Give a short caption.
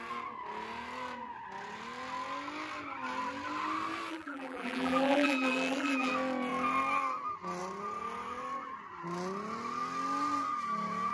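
A car spinning its tyres on the spot with a steady tyre squeal.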